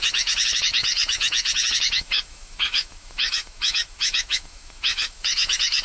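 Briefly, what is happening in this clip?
Sooty-headed bulbuls chattering noisily in a dense, continuous chorus of calls.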